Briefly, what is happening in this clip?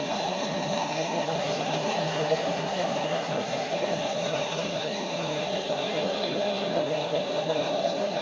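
Steady rushing noise of fast river water and waves, played back through computer speakers.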